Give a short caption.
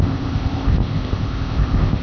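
John Deere LX176 riding lawn mower's engine running steadily at a distance, with wind buffeting the microphone.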